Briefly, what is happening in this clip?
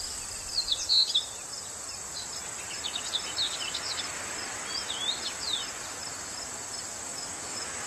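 Evening meadow ambience: crickets or other insects trilling steadily.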